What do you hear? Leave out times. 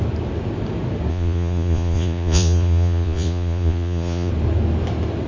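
Mealtime table noise.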